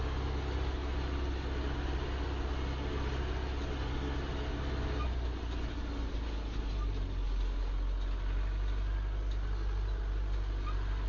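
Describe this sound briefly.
Zetor 7211's 3.6-litre four-cylinder diesel engine running steadily under way, heard from inside the tractor cab.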